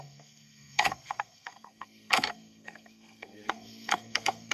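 Irregular sharp clicks and knocks from a large steel pry bar working against a gasket-sealed water pump on a car engine; the loudest knock comes a little past two seconds in, and several more come close together near the end. The pump is not yet coming loose.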